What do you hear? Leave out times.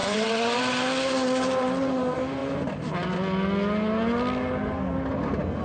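VW Beetles launching in a drag race: an engine revs up hard off the line.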